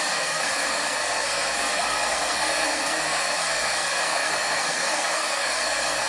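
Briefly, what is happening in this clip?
Steady faint hiss with no distinct events: background noise of the recording or room.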